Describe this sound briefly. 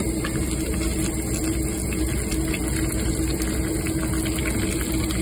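Pot of vegetable and fish soup boiling on the stove: a steady bubbling hiss.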